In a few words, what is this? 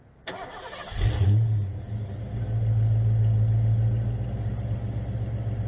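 car engine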